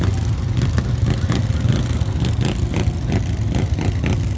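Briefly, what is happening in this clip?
ATV engines running and revving.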